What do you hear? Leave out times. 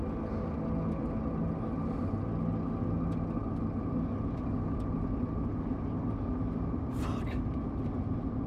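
Vehicle engine and road noise heard from inside the cab while driving: a steady low drone, with a few short clicks along the way.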